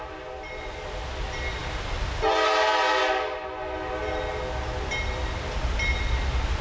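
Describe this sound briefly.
Horn of an approaching freight train's wide-cab diesel locomotive: three blasts, long, short, long, over a steady low rumble.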